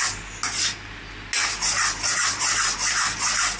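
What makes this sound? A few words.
spatula stirring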